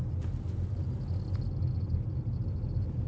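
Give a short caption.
Steady low rumble of a car driving, heard from inside the cabin: engine and tyre noise.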